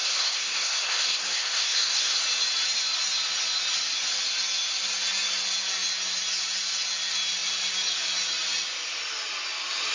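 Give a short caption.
Electric angle grinder with an abrasive disc sanding a fiberglass surface to roughen it so resin and fiberglass will bond.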